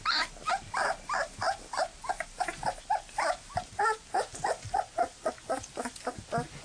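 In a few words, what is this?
puppy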